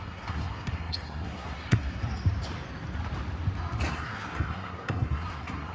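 Basketballs bouncing on a hardwood gym floor: irregular dull thuds, with a sharper knock about one and a half seconds in.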